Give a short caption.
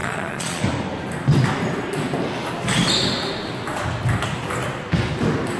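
Table tennis rallies: a plastic ball clicking off paddles and bouncing on the table in quick strokes, with pauses between points.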